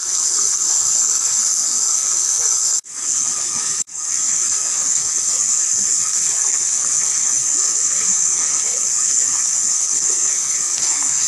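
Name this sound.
stream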